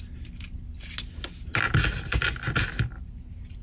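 Small plastic clicks and rattles from a swap-out hand being worked onto an action figure's wrist peg, with a quick cluster of sharp clicks in the middle.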